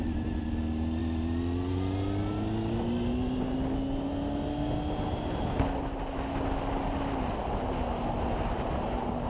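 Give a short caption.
Honda CB600F Hornet inline-four motorcycle engine heard from the rider's position, dropping in pitch as the bike slows.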